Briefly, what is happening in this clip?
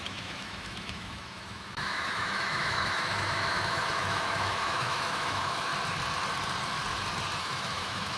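Sound decoder of an HO-scale Rapido F40PH model locomotive playing diesel engine sound through its small onboard speaker, over the hiss of the model running on track.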